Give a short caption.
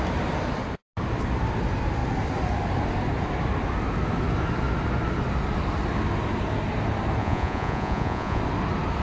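Steady city road-traffic noise with no chanting.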